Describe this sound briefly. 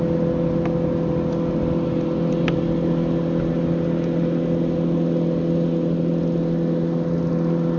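Electric bow-mounted trolling motor on a bass boat humming steadily.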